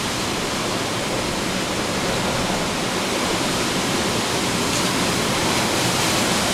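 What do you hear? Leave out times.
Hurricane Ida's wind and rain, a steady loud rush with no break.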